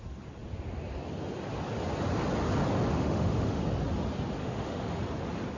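Ocean surf breaking on a sandy beach, the wash swelling to its loudest about halfway through, with wind buffeting the microphone.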